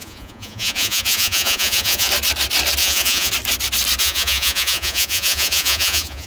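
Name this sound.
hand sanding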